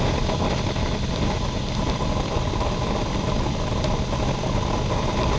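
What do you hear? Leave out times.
Motorcycle engine running steadily at highway cruising speed with wind rushing over the bike-mounted camera.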